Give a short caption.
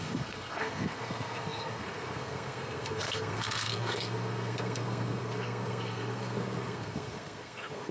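Safari vehicle's engine idling with a steady low hum, fading in and out. A few sharp clicks and snaps fall over it.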